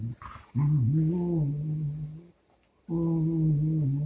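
Dogs play-wrestling, with a long, low, steady play growl. There are two drawn-out growls of about two seconds each, the first starting just under a second in, the second about three seconds in, with a short quiet gap between them. A few soft snuffles come before the first growl.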